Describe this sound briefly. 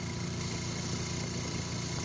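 Motorcycle engine of a tricycle running steadily under way, heard from the sidecar along with road noise.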